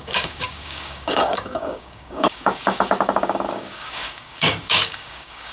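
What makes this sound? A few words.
drill press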